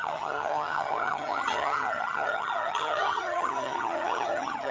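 Fire engine sirens: a rapid yelp sweeping up and down about four times a second, overlapped by a slower wail that falls and rises again near the end.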